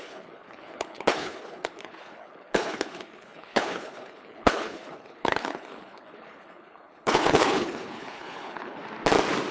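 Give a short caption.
Weco 'Hurricane' fireworks cake firing shot after shot.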